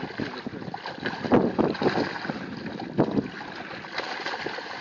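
Water splashing and running off a fishing keepnet as it is hauled out of a lake, with wind buffeting the microphone in irregular gusts.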